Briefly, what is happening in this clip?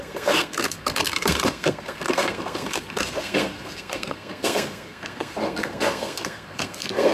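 Plastic eyeshadow palettes and makeup compacts clicking and clattering as they are handled and set into a plastic storage box, an irregular run of small knocks.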